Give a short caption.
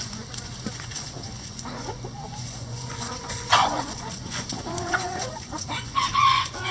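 A flock of chickens clucking.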